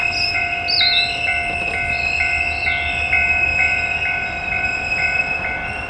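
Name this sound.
railway bell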